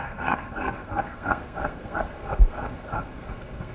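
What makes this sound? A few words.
laughter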